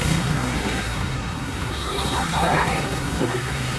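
Road traffic: a motor vehicle engine running with a steady low hum, and a brief voice about two and a half seconds in.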